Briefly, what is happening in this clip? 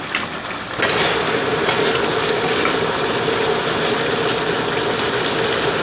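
Pork belly and chili sauce sizzling in a frying pan.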